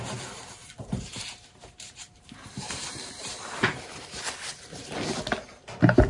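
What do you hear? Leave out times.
A paint-pouring turntable spinning with a canvas on it.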